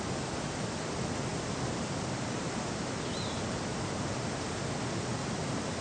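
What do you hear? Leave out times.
Sufrudzhinsky waterfall, a large glacier-fed fall, sending up a steady, even rush of falling water, with three faint high chirps over it.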